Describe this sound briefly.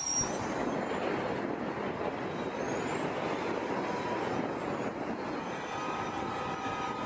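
A city transit bus's diesel engine running with a steady broad rush.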